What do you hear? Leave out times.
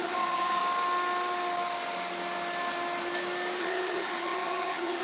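Upright vacuum cleaner running on carpet: a steady motor whine with a strong hum underneath, its pitch wavering slightly now and then as it is pushed over clumps of lint and dirt.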